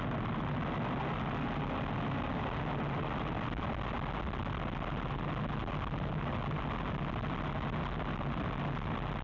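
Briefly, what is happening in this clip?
Loud, steady wind and running noise from a moving electric bike whose motor is a car alternator, with no letup and no single event standing out.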